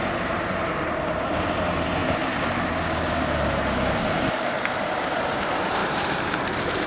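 Race-convoy motor vehicles, cars and motorcycles, approaching along the road, their engines and tyres making steady traffic noise.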